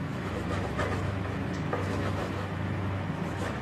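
A knife scraping lightly through soft pizza dough onto baking paper, a few faint scratches about a second apart, over a steady low hum.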